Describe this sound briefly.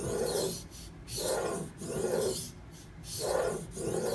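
Steel chef's knife edge rubbed back and forth on the 1000-grit side of a Suehiro SKG-27 water stone.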